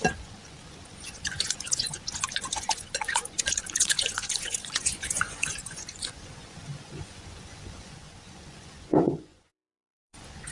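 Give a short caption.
Wet, sticky slime being squished, stirred and kneaded in a glass bowl.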